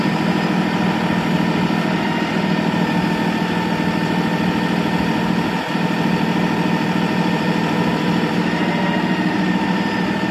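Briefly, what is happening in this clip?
Ford F650 bucket truck's engine running steadily while it drives the hydraulics of the Altec boom, swinging and lowering the bucket; a steady sound with a held whine over the engine.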